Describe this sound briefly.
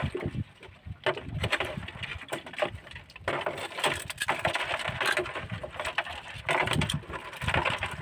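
Irregular knocks and clatter over a rushing noise aboard a small fiberglass boat afloat.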